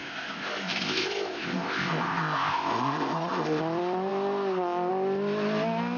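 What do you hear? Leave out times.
Honda Civic VTi rally car's 1.6-litre VTEC four-cylinder engine revving hard, its pitch rising and falling as the car comes through a corner and pulls away.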